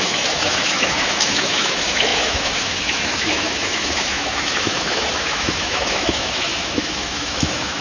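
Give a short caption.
Water from a tall cave waterfall coming down as drops and spray, pattering steadily on rock like rain.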